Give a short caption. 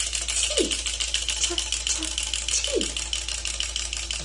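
Wind-up chattering teeth toy running on a table.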